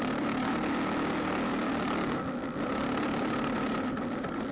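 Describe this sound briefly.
Vehicle engine running at a steady, even speed while driving slowly along a sandy dirt track.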